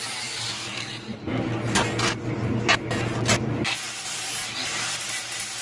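Angle grinder grinding the steel frame: a steady hissing grind, with a few sharp knocks in the middle.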